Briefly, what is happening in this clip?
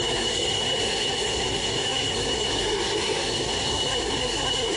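Boeing 777-200ER's two turbofan engines running steadily during a ground engine run. There is a broad, even rumble with a steady high whine over it.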